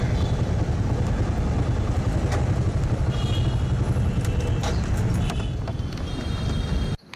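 Motorcycle running while being ridden and pulled up to park, a loud steady low rumble that stops abruptly about six and a half seconds in.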